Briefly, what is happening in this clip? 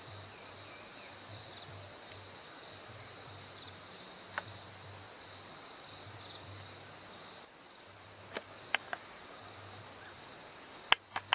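Insects trilling steadily at two high pitches.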